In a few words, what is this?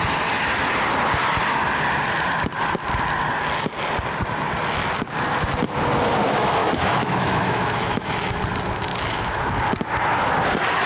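road noise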